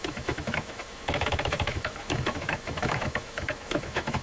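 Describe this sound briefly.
Typing on a computer keyboard: quick runs of keystrokes with short pauses between them, as words are typed into a spreadsheet.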